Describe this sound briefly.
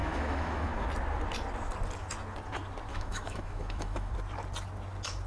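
Close-miked chewing of crunchy long-bean salad (tam thua), with many sharp wet mouth clicks scattered throughout over a steady low hum.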